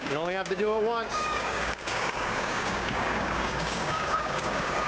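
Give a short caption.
Ice rink sound during play: skate blades scraping and carving on the ice under a steady din of spectator chatter.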